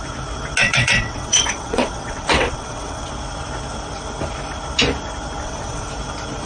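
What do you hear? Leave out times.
Spoons knocking and scraping against an aluminium cooking pot while the stew is seasoned and stirred.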